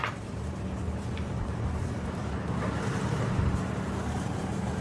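Steady low background rumble with a constant low hum, the kind of noise that comes from traffic or running machinery.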